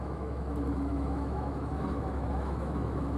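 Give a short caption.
Diesel engine of a single-drum road roller running steadily as the machine works over a loose dirt roadbed.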